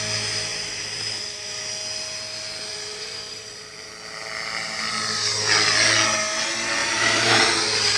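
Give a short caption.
Trex 450 clone electric RC helicopter in flight: the high whine of its motor and rotors.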